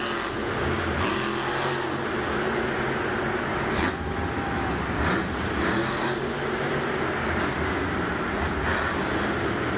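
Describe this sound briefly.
Monster truck's supercharged methanol V8 engine running loud and revving up and down as the truck drives the dirt course.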